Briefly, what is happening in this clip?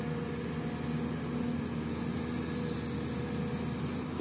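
Crawler excavator's diesel engine running steadily under load as it scoops soil and loads it into a dump truck.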